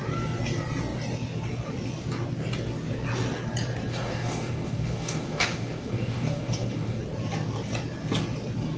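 Close eating sounds: fingers tearing fried chicken and picking up rice, with soft chewing, heard as scattered small clicks and two sharper ones, over a steady low hum.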